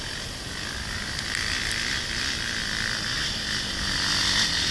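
Steady high-pitched chorus of frogs calling from the wet bush, with faint dirt bike engines approaching underneath. A single sharp click comes about one and a half seconds in.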